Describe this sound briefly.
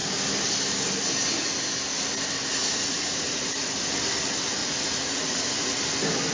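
Tumblast shot blasting machine running: a loud, steady hiss over a low, steady machine hum.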